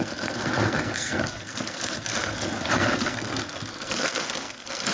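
Rustling and crinkling of a shopping bag and plastic packaging being rummaged through, an irregular run of small crackles and crunches.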